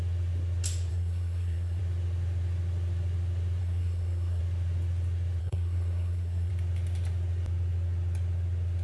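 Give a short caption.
A steady, loud low hum, unchanging throughout, with a few faint clicks.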